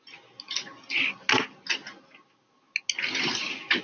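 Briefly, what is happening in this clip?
Desk handling noise with computer mouse clicks: a few sharp clicks and short rustling noises.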